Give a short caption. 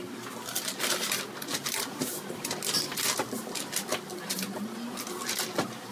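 Dressmaking shears cutting cotton fabric, with fabric and a cardboard pattern being handled and smoothed on a cutting table: irregular snips, rustles and sharp clicks, a few louder strokes scattered through.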